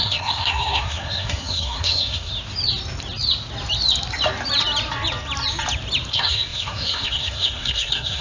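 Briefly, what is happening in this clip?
A brood of Pekin ducklings peeping continuously, a fast stream of short, high, falling peeps.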